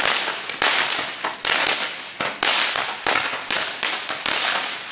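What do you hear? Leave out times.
Brothers Pyrotechnics '100 Snappy Days' 100-shot F2 firework fountain going off: a rapid, irregular string of sharp snaps and pops from its small whizzing bursts, over a continuous hiss.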